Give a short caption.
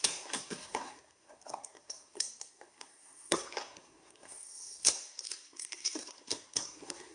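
Hands opening a plastic-and-cardboard retail box: peeling off tape tabs and working the clear plastic cover.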